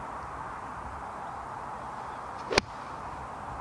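A nine-iron striking a golf ball off the turf: one sharp, brief click about three-quarters of the way through, over steady background hiss.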